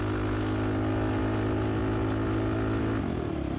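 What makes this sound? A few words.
minibike engine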